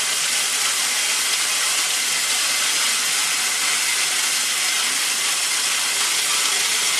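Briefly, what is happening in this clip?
A180 corn mill, its 180 mm grinding stones driven by a 2.2 kW electric motor, running steadily while cracking corn kernels: an even, unbroken rushing grind.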